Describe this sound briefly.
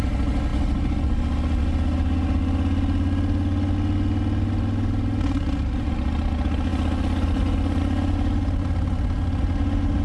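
2019 Harley-Davidson Breakout 114 (FXBRS), its Milwaukee-Eight 114 V-twin running through a Vance & Hines Big Radius exhaust as the bike is ridden along.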